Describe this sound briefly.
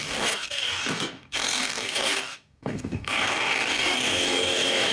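Cordless drill run in a few short bursts, boring a starter hole through an MDF panel.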